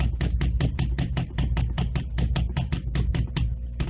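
Cats' paws and claws tapping rapidly on a mirror's glass as they bat at it: a fast run of light clicks, about seven or eight a second.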